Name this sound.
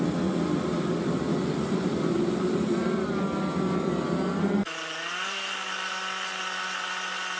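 motorcycle engine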